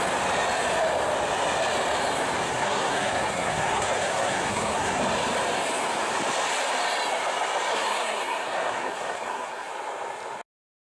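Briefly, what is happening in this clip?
Express passenger train, an EU07A electric locomotive hauling PKP Intercity coaches, passing through a station, with its wheels running on the rails.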